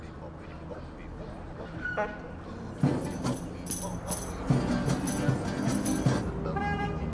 Rijeka, Street, OneManBand, Carnival2010
One Man Band
Grad Rijeka, Primorsko-Goranska županija, Hrvatska